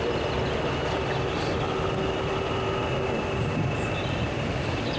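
Preserved diesel locomotive running light, heard at a distance as a steady low engine rumble with a held hum that stops about four seconds in.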